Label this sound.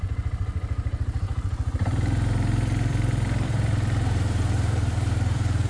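ATV engine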